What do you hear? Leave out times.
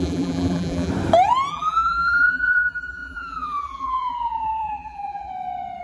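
Emergency vehicle sirens wailing over the rumble of a heavy engine.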